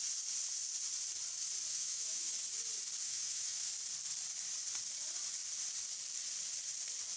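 Whole head-on prawns sizzling on a hot ridged grill plate, a steady hiss of their juices cooking.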